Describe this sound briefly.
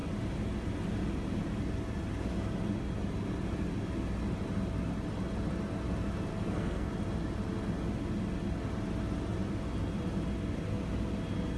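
Helicopter in flight heard from inside the cabin: a steady low rotor beat under the turbine's constant whine.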